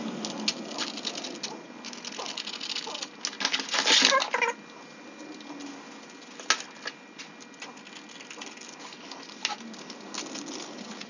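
Thin knife cutting into Kaizen foam, with soft scratching and small clicks as the blade is drawn along. A louder scraping rustle comes about three and a half seconds in.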